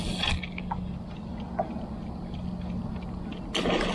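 A steady low hum under faint clicks and rustles from a spinning reel being worked while a topwater lure is fished, with a brief louder burst near the start and another near the end.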